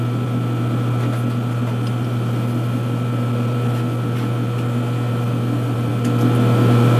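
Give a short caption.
Steady electric machine hum in a machine shop, most likely the lathe's motor running.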